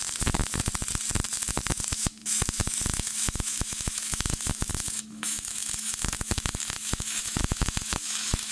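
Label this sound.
welding arc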